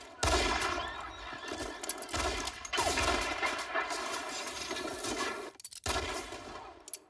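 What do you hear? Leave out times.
Shootout between mounted riders and shooters in buildings: many rifle and revolver shots in quick succession, with horses whinnying and stamping among them.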